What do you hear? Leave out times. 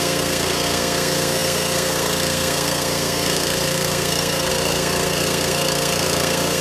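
Pressure washer running steadily.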